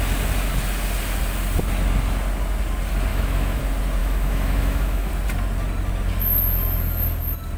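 Vehicle driving on a wet road, heard from inside the cab: a steady low engine rumble under a continuous hiss of tyres on the wet surface. A brief thin high-pitched tone sounds near the end.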